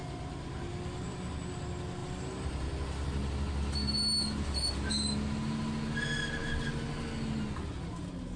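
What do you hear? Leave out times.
Scania OmniLink CL94UA articulated city bus heard from inside: the engine idles.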